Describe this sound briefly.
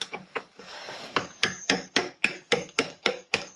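Hammer blows on a threaded-bar bolt fixing a wooden sole beam to the boat's frame. A few light taps come first.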